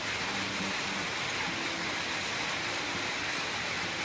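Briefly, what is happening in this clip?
Hailstorm: hail and heavy rain falling onto wet paving and a yard, a loud, steady, dense hiss of countless small impacts.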